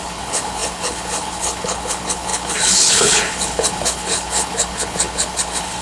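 Paintbrush stroking and dabbing paint onto a painted board: a run of short, soft scratchy strokes, with one louder, longer scrape about three seconds in.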